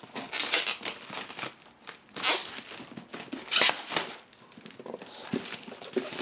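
Plastic shrink-wrap being torn and crumpled off a tablet's cardboard retail box: irregular crinkling and tearing rustles in several bursts, the strongest about two and three and a half seconds in.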